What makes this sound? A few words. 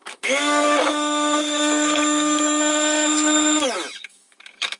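drill bit sharpener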